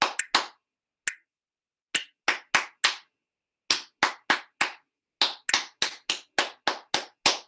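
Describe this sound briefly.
Hand claps tapping out a written rhythm exercise: single sharp claps in groups of quick eighth- and sixteenth-note figures, broken by pauses.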